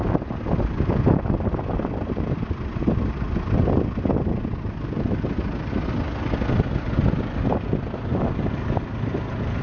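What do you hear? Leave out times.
Morbark Tornado 13 wood chipper's engine running steadily.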